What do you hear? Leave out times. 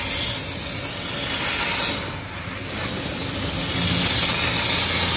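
Pressure washer jet spraying water at high pressure inside a metal kitchen exhaust duct: a steady hiss, with a faint low hum underneath at times.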